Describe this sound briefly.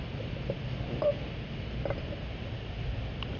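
A few scattered sharp metal clicks and clinks from a wrench and socket as the cylinder-base nuts are torqued down.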